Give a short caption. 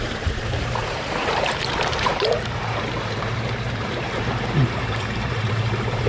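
Shallow stream water flowing and trickling steadily around a wading angler.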